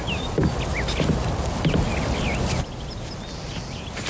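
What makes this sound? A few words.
footsteps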